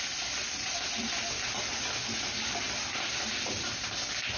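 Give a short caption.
Shrimp sizzling steadily in hot oil in a wok, with scattered clinks and knocks against the pan.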